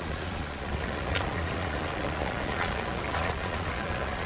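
A wok of crabs, squash and coconut milk simmering on the stove: a steady hiss and rumble, with a few light clicks as crab shells and chilies are set into the pan.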